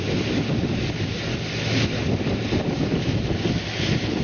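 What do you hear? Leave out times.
Cruise ship tender boat's engine running hard while the boat holds itself firm against the ship's side, its propeller wash churning the water. Wind gusts on the microphone several times.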